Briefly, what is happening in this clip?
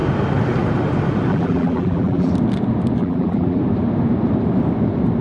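Steady cabin noise of an Airbus A350-900ULR airliner in cruise: the even hiss and rumble of airflow and engines.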